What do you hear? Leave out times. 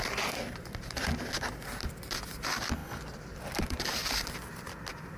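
Knocks, clicks and scraping of a camera being handled and bumped.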